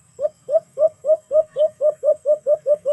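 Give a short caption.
Caged alimokon dove cooing.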